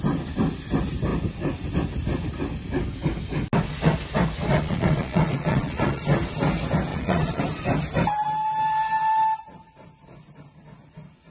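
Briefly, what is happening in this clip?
Two steam tank locomotives, GWR No. 813 and a black tank engine, double-heading a passenger train and working hard. Their rapid, overlapping exhaust beats are loud and steady as they pass.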